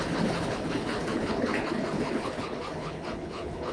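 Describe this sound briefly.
Bachmann North Pole model steam train running on its track: short chuffing puffs at intervals that come quicker.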